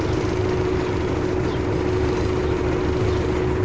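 Diesel engine of a bus running at low speed, heard from inside the cabin: a steady low rumble with a constant hum above it.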